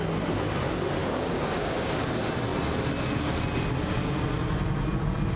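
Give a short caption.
Boeing 737-300's twin CFM56-3 turbofan engines at climb power, a loud, steady jet roar as the airliner climbs away overhead after takeoff.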